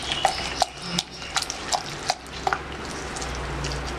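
Spatula stirring diced potatoes and peppers into beaten eggs in a glass bowl: irregular light taps against the glass with wet mixing sounds. The taps thin out about two and a half seconds in.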